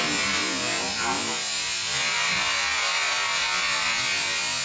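CO2 cartridge on a toy truck venting its gas in a steady hiss as the jet keeps blowing.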